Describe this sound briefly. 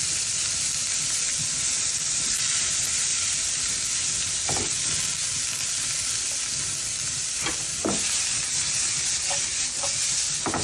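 Onion, garlic and ginger sautéing in hot oil in a nonstick frying pan: a steady sizzle while a spatula stirs them, with a few sharp knocks of the spatula against the pan.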